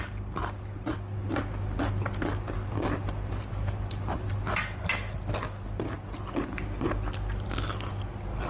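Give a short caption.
Close-miked crunchy biting and chewing of raw vegetables, slices of red bell pepper and cucumber from a spicy cucumber salad, in many irregular crisp crunches, over a steady low hum.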